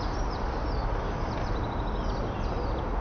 Rewlwy Rd., Oxford, UK - on bridge, ambience
on the bridge, Rewley Rd., early spring morning ambience
(Sony PCM D50)
Oxfordshire, UK